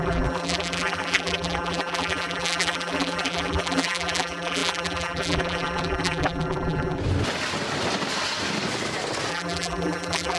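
Toyota Coaster bus driving over a heavily corrugated gravel road: a loud, continuous rattle and clatter of the body and loose fittings over road noise, from the constant washboard shaking.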